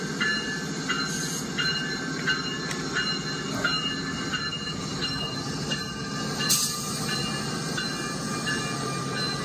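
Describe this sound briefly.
LEGO train rolling along plastic track past the platform.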